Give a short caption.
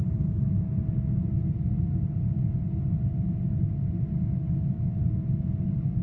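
Inside the cabin of a Boeing 777-300ER climbing after takeoff: the steady roar of its GE90 engines and the rushing air, with a steady whine on top.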